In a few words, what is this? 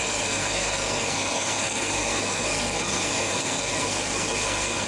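water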